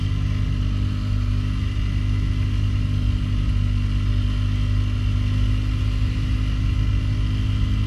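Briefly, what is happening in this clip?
Polaris Sportsman 500 HO ATV's single-cylinder four-stroke engine running steadily under load as it pushes a snow plow.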